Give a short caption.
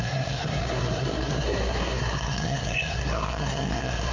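Steady hum and whine of the CO2 leak detector's small sampling pump drawing air through its wand.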